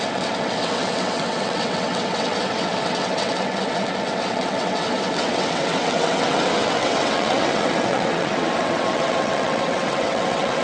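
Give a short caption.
Diesel road-switcher locomotive moving slowly with a loaded car, its engine drone growing steadily louder as it approaches.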